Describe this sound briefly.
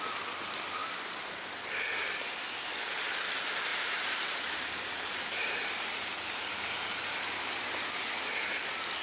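Water spraying steadily onto dry sugarcane mulch and young vegetable plants, a continuous rain-like patter and hiss as the new no-dig bed is soaked for its first watering.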